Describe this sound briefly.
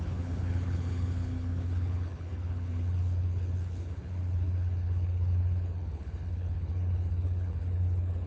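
MBTA F40PH-3C diesel locomotive 1057 and its commuter coaches passing slowly.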